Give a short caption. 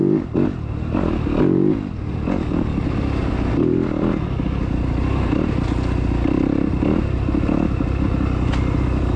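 Yamaha YZ250 two-stroke dirt bike engine being ridden hard, its revs rising and falling constantly as the throttle is opened and chopped again and again.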